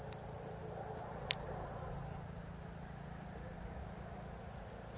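Outdoor ambience at a football pitch: a steady low rumble with a faint background haze, and one sharp click about one and a half seconds in.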